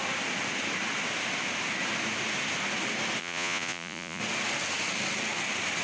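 Steady hiss of rain falling on wet pavement, with a small motorcycle's engine running underneath; the engine grows louder about six seconds in as the bike comes close.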